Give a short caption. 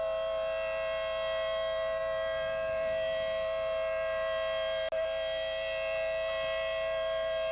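Outdoor tornado warning siren sounding one steady, unwavering tone with strong overtones.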